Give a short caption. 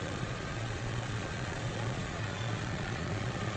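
Kubota DC70 combine harvester's diesel engine running steadily as the machine crawls up onto a truck bed. A few short knocks sound over it.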